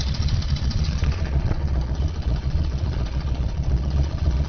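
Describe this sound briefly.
Harley-Davidson Road King's V-twin engine idling with a fast, even low pulse.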